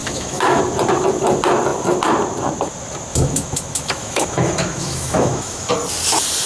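Knocks and clicks of a stainless gas grill being opened and lit: the cabinet door is handled and the burner knobs are turned with clicking. About six seconds in a hiss starts as a rib is laid on the hot grate with tongs and begins to sizzle.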